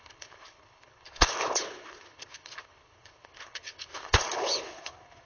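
Two 10mm pistol shots from a Glock 20SF, about three seconds apart, each followed by a short echo.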